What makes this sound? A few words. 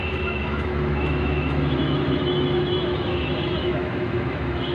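vehicle horn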